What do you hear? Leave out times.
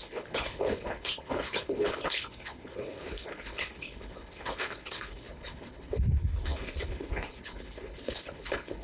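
Close-miked eating sounds: wet chewing and lip smacking as chicken curry is eaten by hand, a string of sharp mouth clicks with a couple of low thuds. A faint steady high-pitched whine sits under it.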